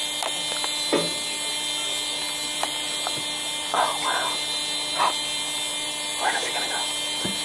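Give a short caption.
A faint, steady hum, with a few soft clicks.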